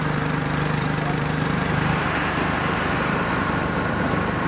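Steady hum of a small engine or motor running at an even speed, with a strong low drone.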